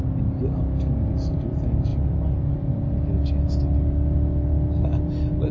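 BMW E39 wagon's swapped-in 4.6-litre V8, breathing through headers and an open straight pipe, pulling hard at around 4,000 rpm as the car accelerates at highway speed, heard from inside the cabin. The engine note climbs slowly as the revs rise.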